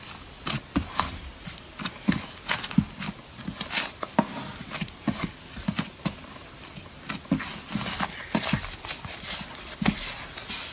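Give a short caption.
Thick, clay-like slime squished, poked and pulled by hand, giving many faint, irregular sticky pops, clicks and squelches.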